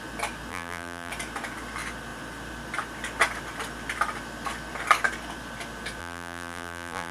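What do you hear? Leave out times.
Irregular small clicks and scratches of hands working hair into a bun and pushing in hair pins close to the microphone.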